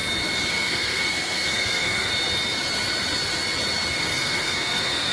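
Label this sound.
jet engine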